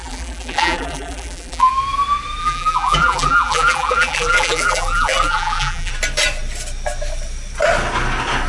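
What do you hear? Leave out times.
Cooking sounds at a stovetop saucepan: scattered clinks and knocks of utensils against a metal pot.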